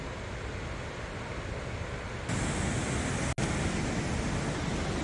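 Spokane Falls: a steady rush of heavy whitewater. About two seconds in it becomes louder and brighter, with a momentary dropout a second later.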